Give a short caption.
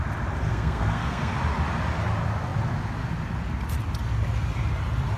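Road traffic noise: a steady low rumble.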